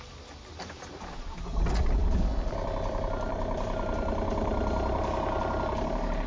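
A John Deere 35G mini excavator's diesel engine cranks and fires about two seconds in, then settles into steady running. A short high beep repeats about once a second over it.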